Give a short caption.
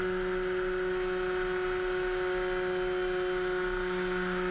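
Electric motor and propeller of an RC model Cessna 182 on floats, running at high throttle in flight: a loud, steady, pitched buzz heard from a camera on the airframe.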